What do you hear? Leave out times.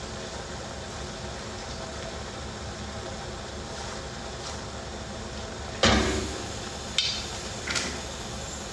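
Cookware clanking over a steady background hiss.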